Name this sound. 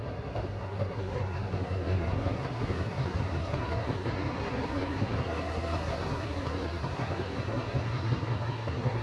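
diesel locomotive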